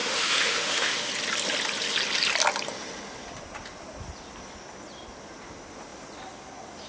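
Water pouring from a bowl into an enamel bowl of dried vermicelli to soak them. It runs steadily for about three and a half seconds and then stops.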